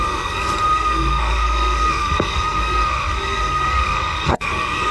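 Automatic rotating hair curler's motor whining steadily, a lock of hair wound in its barrel. There is a sharp click near the end.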